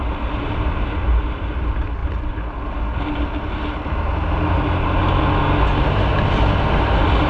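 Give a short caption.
Motorcycle running on the move, heard from the rider's position, with steady engine drone mixed with wind and road noise.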